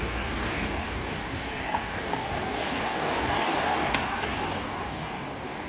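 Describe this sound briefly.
Outdoor street traffic noise.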